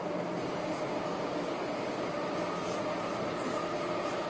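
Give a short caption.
Metro Cammell M-Train subway carriage running through the tunnel, heard from inside.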